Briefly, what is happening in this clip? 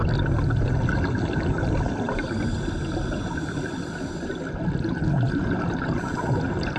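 A scuba diver's regulator and exhaled bubbles heard underwater.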